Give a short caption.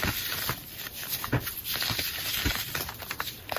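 Crispy baking soda chunks crushed and crumbled between bare fingers: irregular crisp crunches and crackles, with a gritty rustle of powder between them.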